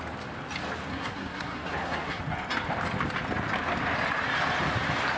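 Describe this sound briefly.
Hitachi ZX870-3 high-reach demolition excavator at work: its diesel engine and hydraulics running steadily under a continuous noisy crunching of concrete being broken, with scattered sharp knocks and clatters of falling rubble.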